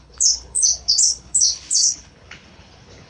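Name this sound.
songbird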